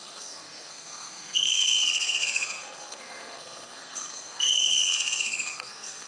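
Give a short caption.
Woodpecker calling.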